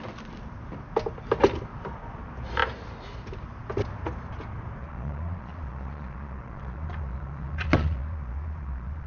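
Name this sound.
battery handling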